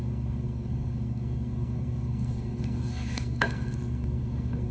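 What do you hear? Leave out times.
Protective film being peeled off a flexible clear plastic sheet.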